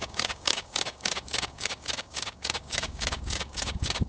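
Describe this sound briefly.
A steel shovel scraping into a pile of granite gravel and tipping it into the steel skip of a tracked powered barrow, two loud strokes with a short ring.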